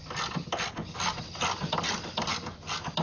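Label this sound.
ratchet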